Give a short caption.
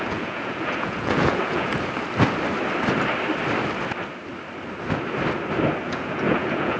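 Low rumble of a volcanic fissure eruption over a steady rushing noise, with irregular crackles and pops as lava spatters from the vent.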